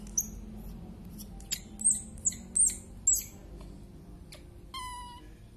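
Baby macaque calling: one short shrill squeak, then a quick run of five shrill squeaks, then a single longer coo a little past halfway.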